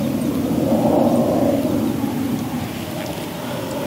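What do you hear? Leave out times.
A fighter jet, taken for an F/A-18, rumbling overhead.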